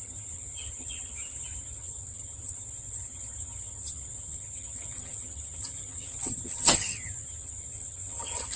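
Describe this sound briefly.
Steady high-pitched insect chorus.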